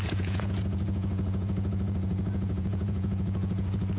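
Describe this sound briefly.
Motorcycle engine idling close to the microphone: a steady, pulsing low hum.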